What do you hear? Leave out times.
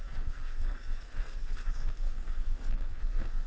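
Mountain bike ridden over a bumpy dirt singletrack, heard from an action camera riding along: steady low wind buffeting on the microphone, with frequent small knocks and rattles as the bike jolts over the trail.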